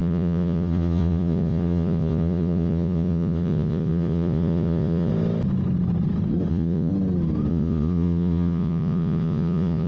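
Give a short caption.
Motorcycle engine under way, its pitch rising under throttle and dropping back at gear changes, with wind rush on the microphone.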